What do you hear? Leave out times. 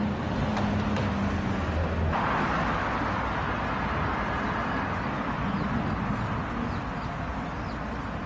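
Sports-car engines driving in city streets.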